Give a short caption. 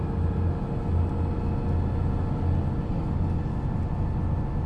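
MAN NG 313 articulated city bus under way: its diesel engine and ZF gearbox make a steady drone, with a whine that slowly glides up and down in pitch.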